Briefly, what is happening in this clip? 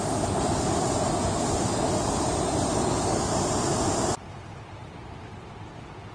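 Whitewater of a river waterfall rushing steadily.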